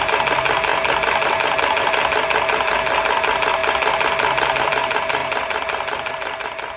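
A fast, even mechanical clatter of about eight taps a second, with a steady tone under it, fading out over the last two seconds.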